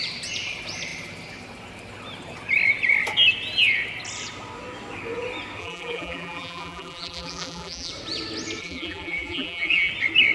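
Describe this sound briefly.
A bird calling in quick series of short rising chirps.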